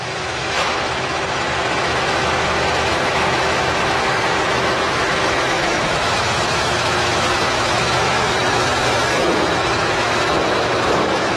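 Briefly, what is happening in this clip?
Liebherr R964 demolition excavator's diesel engine and hydraulics running hard, with repeated crashing and clattering of brick and rubble as the grab tears down a wall.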